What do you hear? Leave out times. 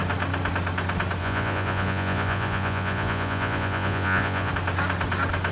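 Tractor engine running with a fast, even chugging over a steady low hum.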